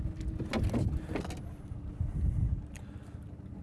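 Low wind rumble on the microphone, with a few light knocks and clicks, several about a second in and one near three seconds, as a northern pike is handled in a boat.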